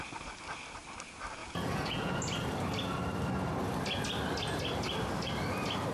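Small birds chirping, many short high calls repeated about twice a second, over a steady outdoor background hiss that rises abruptly about one and a half seconds in; before that, faint quick ticking.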